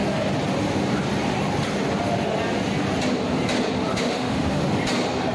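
Steady loud din of industrial laundry machinery running: large washer-extractors and a centrifugal spin extractor. In the second half come about five sharp knocks.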